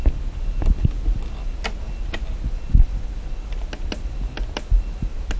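Irregular clicks of the push buttons on a Miele W5964 washing machine's control panel as the programme menu is scrolled, with a duller, louder knock about two and a half seconds in.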